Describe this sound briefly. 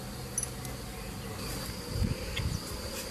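Steady insect buzzing.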